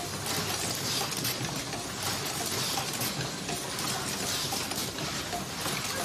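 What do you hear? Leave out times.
Automatic artist-brush assembly machine running: a dense, steady clatter of many small clicks, like metal ferrules rattling in a vibratory bowl feeder and pneumatic actuators working, over a low steady hum.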